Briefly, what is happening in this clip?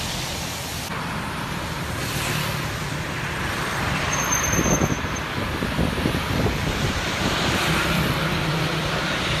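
Airbus A320 jet passing low overhead with its gear down on approach.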